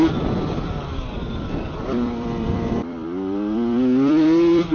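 Suzuki RM 80/85 two-stroke single-cylinder motocross engine held at high revs up a jump face, then the throttle shuts suddenly while the bike is in the air. The engine picks up again about two seconds in on landing, and the revs climb steadily with a brief dip near the end.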